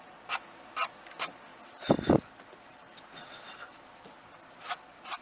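Fingertip rubbing and brushing across cardstock in a few short strokes, wiping off embossing powder that stuck to ink that was not yet dry. A single louder thump comes about halfway through.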